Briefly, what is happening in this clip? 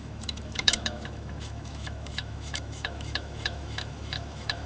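Light metallic clicks and jingles as cable connectors are fitted and cables handled at the base of a tripod-mounted satellite terminal.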